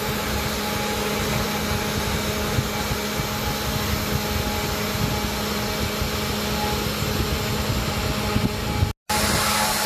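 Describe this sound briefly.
Hobby CNC router's spindle motor running steadily as the bit carves a relief into a wooden block, with cutting noise over the motor's steady hum.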